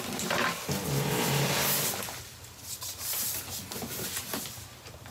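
Handling noise from the boxed clipper being picked up and moved about: rubbing and rustling with a knock about half a second in, fading to a few faint ticks.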